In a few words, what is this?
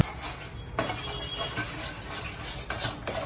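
stirring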